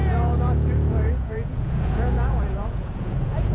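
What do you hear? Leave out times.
Small outboard motor running steadily as an inflatable dinghy crosses rough rip-tide water.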